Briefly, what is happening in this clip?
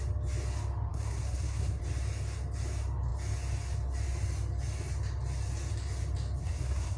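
Aerosol spray can of 1K lacquer hissing in repeated passes with short breaks between them, over a steady low hum.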